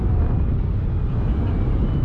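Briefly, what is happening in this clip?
Steady wind and road noise of riding a scooter in traffic.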